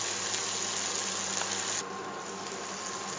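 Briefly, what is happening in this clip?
Chicken pieces and chopped peppers and onion sizzling in oil in a nonstick frying pan while being stirred with a wooden spoon.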